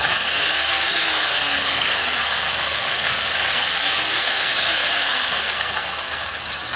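Reciprocating saw running with an auger drill bit tied to its blade clamp with twine, a makeshift drill. It starts abruptly, runs loud and steady for about six seconds, then dies away near the end.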